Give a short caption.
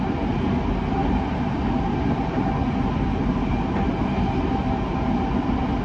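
Tokyo Metro 05 series electric train running, heard from inside the passenger car.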